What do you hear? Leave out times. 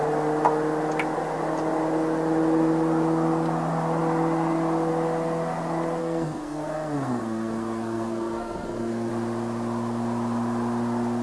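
A boat motor runs with a steady hum.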